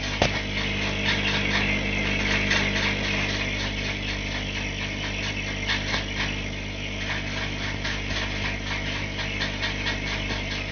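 Aquarium aeration bubbling: rapid, irregular clicking and crackling from a stream of air bubbles in the tank, over a steady low hum from the aquarium pump.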